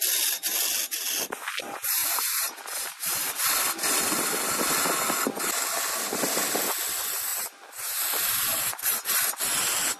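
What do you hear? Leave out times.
A tool or abrasive held against a wooden workpiece spinning on a wood lathe, a steady hissing scrape broken by many short gaps.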